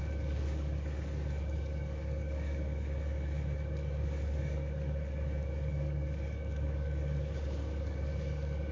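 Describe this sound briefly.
Boat engine running steadily: a deep, even rumble with a constant hum above it.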